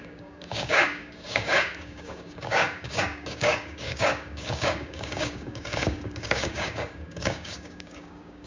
Sound effects > Human sounds and actions
FOODCook chopping onion MPA FCS2
chop white onion
chopping, knife, onion, vegetable